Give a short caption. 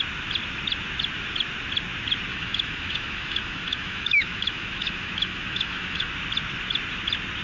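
Ospreys at the nest peeping.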